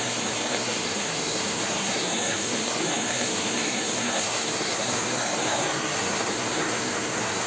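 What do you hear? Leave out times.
Mountain river rushing all around, a very loud, steady sound of running water with no break.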